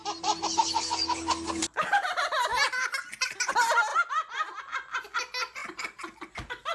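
A baby's belly laugh in quick rhythmic bursts, about seven a second, cut off abruptly a little over one and a half seconds in. A woman then laughs hard in long bouts.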